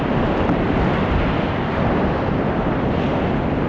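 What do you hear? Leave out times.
Continuous loud rush of class 4 whitewater rapids on a mountain creek running at about 500 cfs, heard close up from a kayak going through them.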